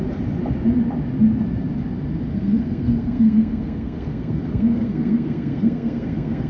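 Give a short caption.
Belgian SNCB AM80 electric multiple unit running along the station platform, a steady low rolling noise of the train passing.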